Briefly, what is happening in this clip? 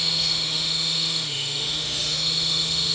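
Kaideng K70C quadcopter's motors and propellers buzzing steadily in a hover, heard from the GoPro mounted on the drone.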